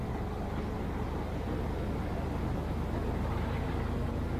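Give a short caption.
A 1973 VW Kombi's air-cooled engine labouring uphill in first gear, a steady low rumble mixed with road and wind noise. The engine is running hot, its temperature climbing toward 130 degrees.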